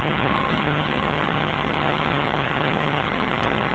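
Double-stack intermodal freight cars rolling past at speed: a steady, loud noise of steel wheels on rail.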